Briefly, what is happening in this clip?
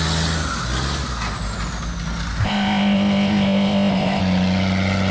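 Heavy military truck's engine running loud at a low pitch.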